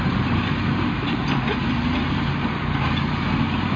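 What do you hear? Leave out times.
Diesel engine of a military crawler bulldozer running steadily as it works, its pitch shifting with the load.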